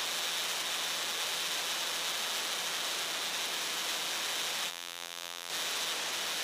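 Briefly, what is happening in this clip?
Onboard sound of a Visionaire RC aerobatic plane in flight: a steady rush of air over the on-board camera's microphone, with the drone of its electric motor and propeller running at a constant pitch underneath.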